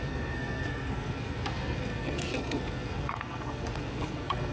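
Small clicks and taps of a Tesla high-voltage cable connector and its locking clip being worked by hand in the motor's plastic-lined housing, a handful scattered through, the loudest about two and a half and three seconds in, over a steady low hum.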